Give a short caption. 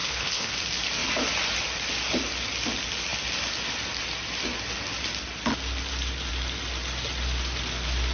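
Spaghetti and tuna sizzling steadily in a hot frying pan, with scattered taps and scrapes as a silicone spaghetti server stirs and tosses the noodles against the pan.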